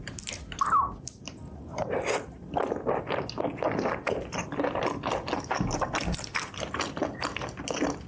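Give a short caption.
Close-miked wet chewing and mouth smacking of a person eating chewy seafood in a thick spicy sauce, a rapid irregular run of sticky clicks and squelches.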